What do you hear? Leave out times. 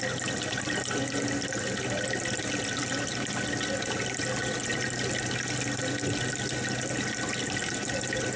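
Steady bubbling and trickling of aquarium water from the air bubbler.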